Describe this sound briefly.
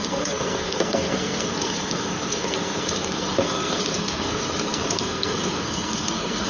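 Kitchen tap running steadily into a stainless steel sink while a plastic vacuum cleaner dust bin is rinsed under the stream, with a few light knocks as it is handled.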